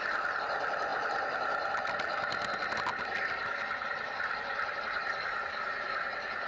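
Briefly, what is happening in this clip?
G scale model train running along garden track, heard from a camera riding on the train: the steady running noise of its wheels on the rails and its drive.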